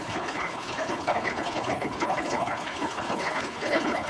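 Horse-driven threshing machine running, with a steady rattling clatter from the drum and drive as sheaves of corn are fed in.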